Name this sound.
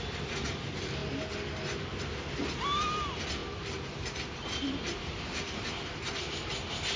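kitten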